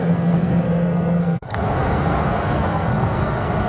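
Boeing 717-2K9 on the taxiway, its Rolls-Royce BR715 turbofans running at taxi power: a steady drone with a low hum. The sound drops out for an instant about one and a half seconds in, then carries on with the hum weaker.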